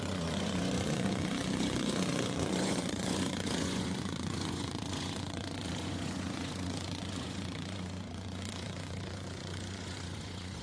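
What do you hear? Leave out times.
Several small junior sprint car engines running as the cars lap a dirt oval.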